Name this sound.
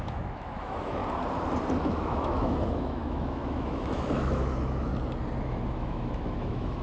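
wind noise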